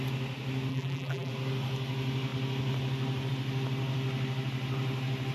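Steady electrical hum with an even hiss, from equipment running in a grow tent.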